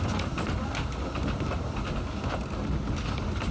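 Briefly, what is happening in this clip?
Manx Electric Railway electric tram running along the track, heard on board.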